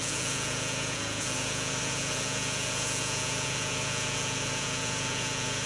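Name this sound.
pressure washer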